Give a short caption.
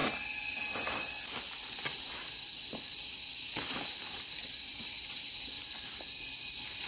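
Insects chirring steadily in a high, continuous drone.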